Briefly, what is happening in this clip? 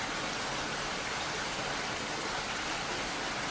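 Steady rain falling: an even, unbroken hiss of many drops, with no thunder or other events.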